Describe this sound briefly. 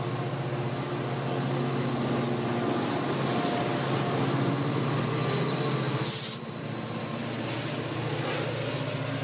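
Metra diesel commuter train pulling out along the platform.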